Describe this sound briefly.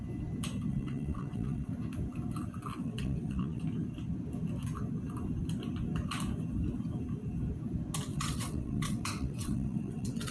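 Scattered light clicks and taps of doll pieces being handled and fitted together.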